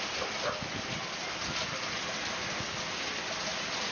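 Steady rain falling, an even hiss with scattered short taps of drops landing close by.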